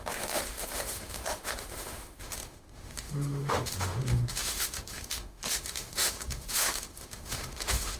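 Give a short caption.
Sports card packs being torn and slit open, with a run of quick rips and crinkling of the foil wrappers.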